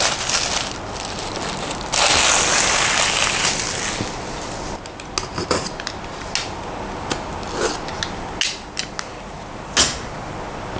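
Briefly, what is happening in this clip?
Clear plastic wrapping crinkling and rustling as it is pulled off a box, with sharp clicks and knocks from the box being handled.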